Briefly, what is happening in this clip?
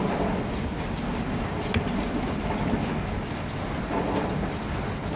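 A screwdriver working a scooter battery's terminal screw: a few sharp clicks.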